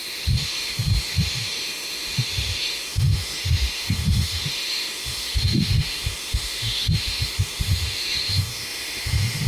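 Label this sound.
electric trimmer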